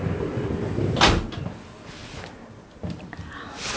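Frosted-glass sliding door sliding shut, a low rumble along its track followed by one sharp click about a second in, with a couple of faint ticks near three seconds.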